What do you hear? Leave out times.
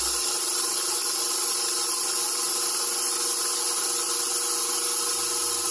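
KitchenAid Professional HD stand mixer running steadily, its wire whisk spinning through mashed baked sweet potato so the stringy fibres wind onto the whisk. A steady motor hum runs throughout.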